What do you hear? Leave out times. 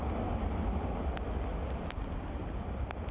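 Airbus A330 jet engines at full takeoff power: a loud, steady low rumble with sharp crackles as the airliner rolls and climbs away.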